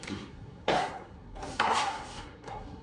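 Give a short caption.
Drywall knife scraping joint compound.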